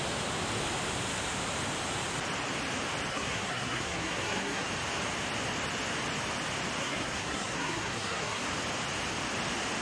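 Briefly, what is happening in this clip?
Whitewater rapids rushing.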